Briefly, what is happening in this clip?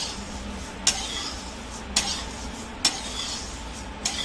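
Whole garam masala spices, mostly coriander seeds, dry-roasting in a metal kadhai and stirred with a metal spatula.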